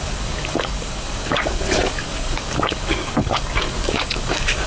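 Close-miked gulping of noodle broth drunk straight from a paper cup: a series of short, wet swallows and mouth clicks, roughly two a second.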